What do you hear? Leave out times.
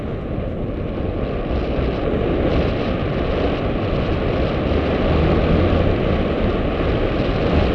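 Wind rushing over the microphone of a mountain bike's on-board camera.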